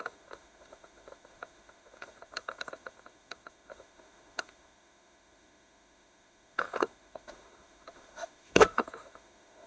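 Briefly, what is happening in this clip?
Handling noise of a BSA R10 air rifle as its magazine is taken out and refitted: scattered clicks and brief rustling.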